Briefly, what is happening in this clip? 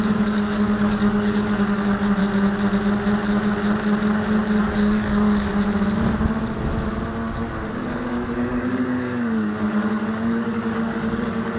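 V-tail quadcopter's electric motors and propellers humming steadily, picked up by the camera mounted on the quad itself.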